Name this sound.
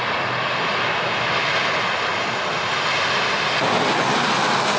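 ambience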